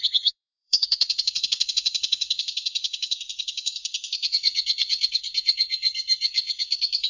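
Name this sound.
bird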